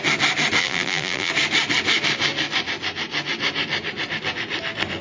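A dovetail saw cuts off the waste just above the shoulder line of a thin drawer-side board. It makes a steady rasping of quick, even strokes that dies away shortly before the end.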